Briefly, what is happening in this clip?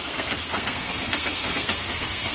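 Container flatcars of a long electric-hauled freight train rolling past close by, a steady loud rumble with wheels clattering over rail joints.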